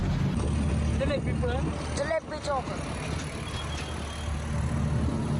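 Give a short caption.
John Deere tractor's diesel engine running steadily under way, with its note changing a few times.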